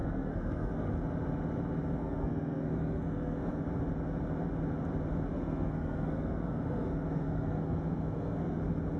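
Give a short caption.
Land Rover Defender 110's 300Tdi 2.5-litre four-cylinder turbo-diesel engine droning steadily at a near-constant cruising speed, heard from inside the cab over a continuous rush of road noise.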